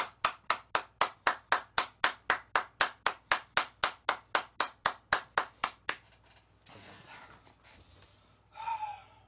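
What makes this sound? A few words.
hand clapping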